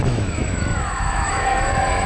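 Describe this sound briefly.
DJI Phantom quadcopter's motors and propellers running steadily.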